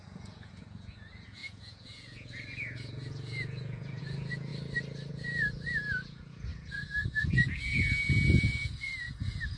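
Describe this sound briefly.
A person whistling a wandering tune of held and gliding notes.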